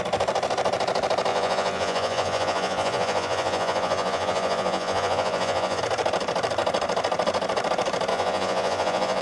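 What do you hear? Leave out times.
Brother SE600 embroidery machine stitching a design, its needle running in a fast, steady rhythm.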